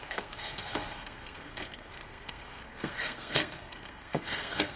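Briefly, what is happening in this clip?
Knife cutting the belly trim off raw salmon fillets.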